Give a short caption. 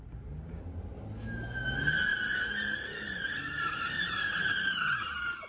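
Car doing a burnout.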